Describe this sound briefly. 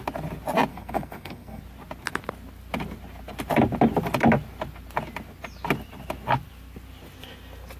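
Irregular small clicks and knocks of a 7 mm socket on an extension turned by hand, backing a screw out of plastic dash trim, with the plastic trim being handled.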